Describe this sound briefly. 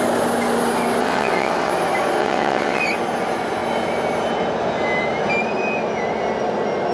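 NJ Transit PL42AC diesel locomotive pulling a passenger train into the station, its engine and wheels growing steadily louder as it comes close and passes.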